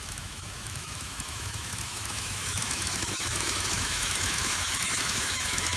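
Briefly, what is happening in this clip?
A TOMIX N-gauge E3 series Komachi model train running past on curved track.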